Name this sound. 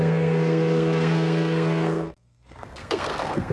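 light aircraft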